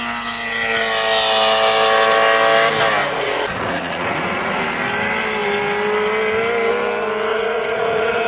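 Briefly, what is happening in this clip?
Small 850 cc race-car engines running at high revs as several Fiat 600-bodied cars lap the circuit. Their pitch slides up and down with gear changes and passes.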